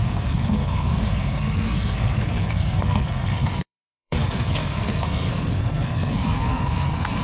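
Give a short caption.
Steady, high-pitched insect chorus that runs without a break, over a constant low rumble of wind on the microphone, with a few faint short calls in the background.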